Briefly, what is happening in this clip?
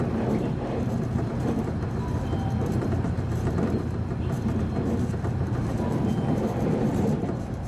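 Electric train heard from the driver's cab: a steady running rumble and motor hum.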